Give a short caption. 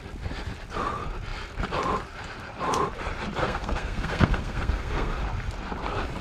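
Mountain bike on an enduro descent: a steady rumble of wind and tyres on dirt, with the bike clattering and knocking over rough ground. The rider breathes hard several times.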